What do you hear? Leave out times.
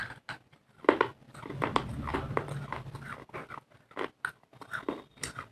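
Close-miked chewing of baked clay pot pieces: many sharp, irregular crunches as the brittle clay is ground between the teeth.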